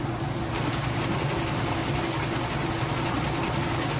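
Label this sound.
washing machine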